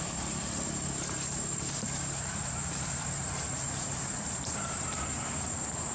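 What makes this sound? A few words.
ambience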